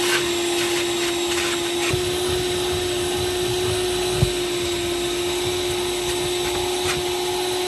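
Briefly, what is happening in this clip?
Vacuum cleaner starting after a few knocks and running steadily with a constant motor whine.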